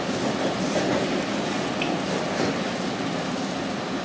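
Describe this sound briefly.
Toronto subway train running at speed, heard from inside the car: a steady rumble of wheels on rail.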